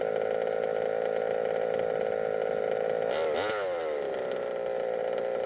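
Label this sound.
RC car engine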